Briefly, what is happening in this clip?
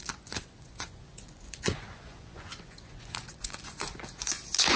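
Thin plastic bags crinkling and tearing as hands peel them open and squeeze soft clay out of them.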